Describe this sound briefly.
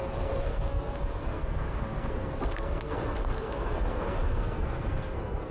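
Hub motor of a DIY VESC-controlled Onewheel-style board whining as it rolls over asphalt.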